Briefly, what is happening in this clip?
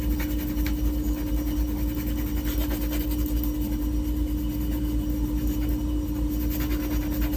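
Green wax crayon rubbing and scratching on colouring-book paper as a leaf is filled in, over a steady low hum.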